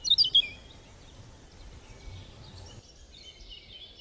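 Birds chirping in short, quick, high calls during the first second over a faint background hiss. The background drops lower about three seconds in, and a few faint chirps return near the end.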